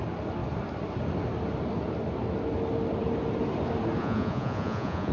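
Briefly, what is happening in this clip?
Wind rumble on a chest-mounted camera's microphone and street traffic during a bicycle ride.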